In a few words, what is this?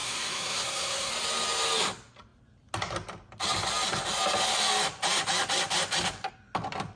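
electric screwdriver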